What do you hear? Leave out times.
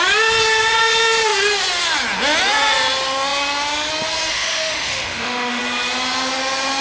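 Nitro-powered HPI MT2 radio-controlled monster trucks running on a track, their small two-stroke glow engines revving up and dropping back over and over as the throttle is worked. At times two engines are heard at once at different pitches.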